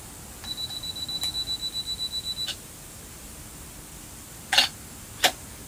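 Canon DSLR's self-timer beeping rapidly for about two seconds, then the shutter firing a long exposure, heard as two sharp clicks near the end.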